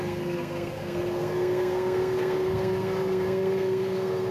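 Truck engines running steadily: a constant droning hum that holds one pitch, over a low rumble.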